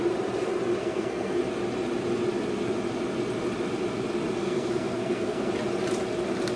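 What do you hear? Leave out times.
Steady mechanical whir of a running motor, with a constant low hum and no change in pitch.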